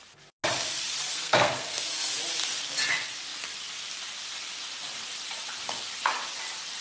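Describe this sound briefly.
A cleaver chopping turtle meat on a thick round wooden block, a string of sharp, uneven chops.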